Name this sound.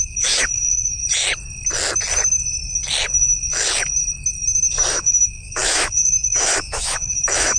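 owl chick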